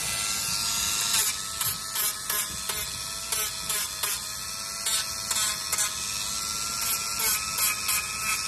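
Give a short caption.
Dremel rotary tool with a sanding band running with a steady high whine.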